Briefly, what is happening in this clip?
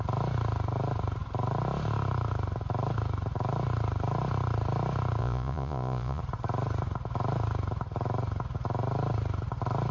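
Yamaha R15 V3's single-cylinder engine through its modified stock exhaust.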